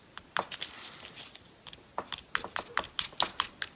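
Small metal nail tool clicking against a freshly cured gel-coated nail tip, testing how hard the gel has set: a run of sharp clicks that comes faster about two seconds in.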